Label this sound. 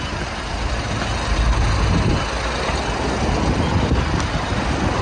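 ambient noise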